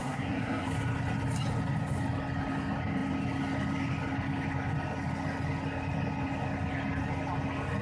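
Sumitomo hydraulic excavator's diesel engine running steadily under load, its arm holding up an overturned dump truck, with a steady hum over the engine drone.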